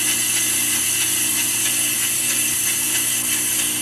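AMCO brake lathe with a power-feed upgrade making a fast rough cut on a spinning brake rotor: the cutting bits hiss and scrape steadily over the steady hum of the lathe's motor.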